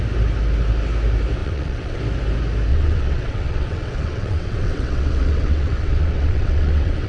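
Outdoor air-conditioning condensing unit running: the Copeland scroll compressor humming under load with the condenser fan blowing air, a steady loud rumble. It is drawing close to its rated current, a sign it is running normally.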